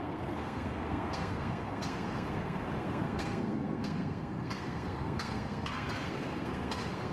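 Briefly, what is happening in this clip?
Jet engines of a twin-engine Airbus A330 at takeoff thrust during the takeoff roll.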